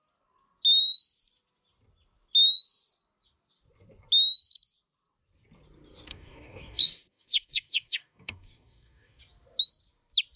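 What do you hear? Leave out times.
Female Oriental magpie-robin singing.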